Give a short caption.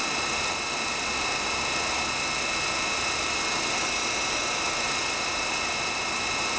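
Zayer KF3000 CNC bed mill running steadily under power: a constant machine hum with several steady high-pitched whines, unchanging throughout.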